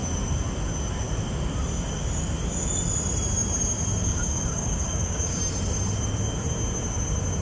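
Insects chirring steadily in a high pitch, swelling a little a few times, over a low background rumble.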